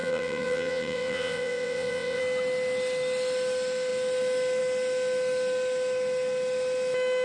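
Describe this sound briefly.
Wet/dry vacuum running steadily with a high motor whine, its hose nozzle sucking water out of a flooded car floor pan.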